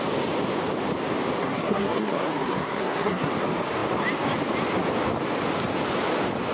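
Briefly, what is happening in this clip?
Ocean surf: waves breaking and washing in as a steady rush, with wind buffeting the microphone.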